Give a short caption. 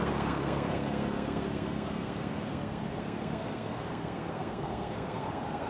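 Road traffic going by.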